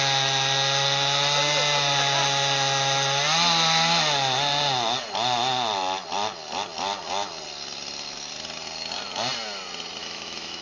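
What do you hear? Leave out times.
Two-stroke chainsaw cutting into a dead tree, running at high revs with the engine speed rising and falling as the chain bites.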